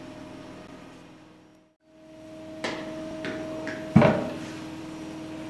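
Steady low hum broken by a brief dropout, then a few light clicks and one sharp knock about three and a half seconds in.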